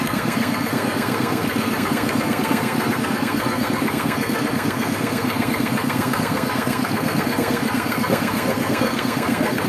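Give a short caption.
Kuliglig (two-wheeled hand tractor) engine running steadily with a fast, even pulse.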